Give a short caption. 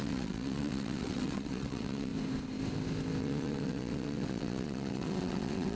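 Motorcycle engine heard from on board while riding, its note climbing slowly under acceleration and dropping back sharply a few times, over steady wind rush.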